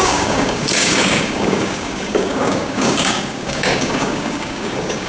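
Manual wheelchair rolling across a hard indoor floor: one sharp clack about a second in, then lighter knocks every second or so.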